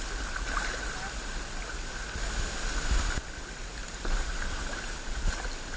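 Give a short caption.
Kayak paddle blades dipping and pulling through the sea, with irregular splashes and water washing against the hull of a tandem sit-on-top kayak.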